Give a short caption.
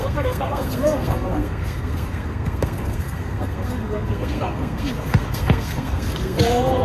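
Futsal game.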